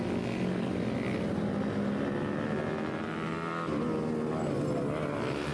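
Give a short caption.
Yamaha Vixion's single-cylinder four-stroke engine revving up and down repeatedly, its pitch rising and falling in sweeps.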